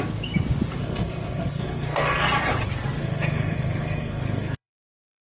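Insects keep up a steady high whine over a low hum, broken by a few light clicks and one sharp metallic snap a little over one and a half seconds in, which fits a bicycle's kickstand being kicked up. The sound cuts off completely about a second before the end.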